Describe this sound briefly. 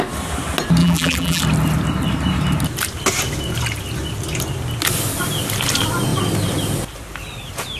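A heavy cleaver chopping dried fish on a wooden chopping board.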